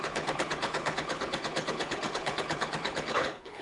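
Juki sewing machine stitching a seam at a steady speed, a rapid even clatter of about ten needle strokes a second, which stops about three and a half seconds in.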